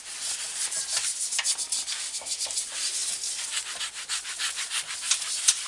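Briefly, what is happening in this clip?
Hand-held scrub pad rubbed quickly back and forth over a leather car seat to clean it, a continuous scratchy scrubbing made of many short strokes.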